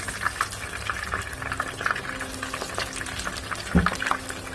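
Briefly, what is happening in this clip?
Pieces of besan-based vegetarian 'fish' frying in plenty of hot oil in a karahi over medium heat.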